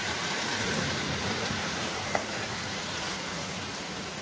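Chicken and chopped mustard greens sizzling steadily in a frying pan as they are stirred with a spatula, with one faint click about halfway through.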